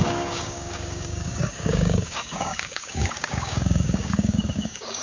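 A big cat growling: a short loud burst at the start, then several low, rough growls over the next few seconds.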